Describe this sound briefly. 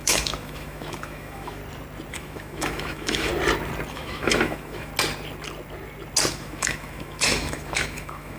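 Close-miked chewing and lip-smacking of a person eating rice and fish curry by hand.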